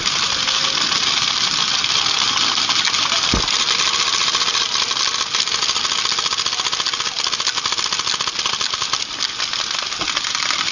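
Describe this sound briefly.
Many paintball markers firing rapidly at once, a dense, steady crackle of popping shots.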